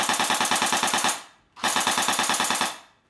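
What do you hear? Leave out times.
Snow Wolf PPSh-41 airsoft electric gun firing on full auto, its blowback bolt cycling with each shot.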